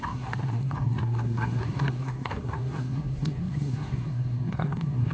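A toy screwdriver clicking as it turns a plastic screw into a take-apart toy car's wheel, about four clicks a second, then a few scattered clicks, over a steady low hum.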